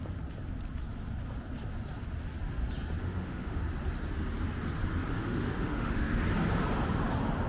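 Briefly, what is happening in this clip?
Street ambience.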